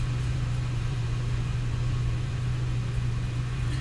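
A steady low hum with no other sound in it.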